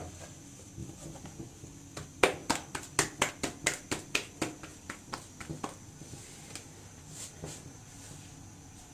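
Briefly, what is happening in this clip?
Wooden rolling pin knocking and clacking against a plastic tray while chapati dough is rolled out: irregular sharp knocks.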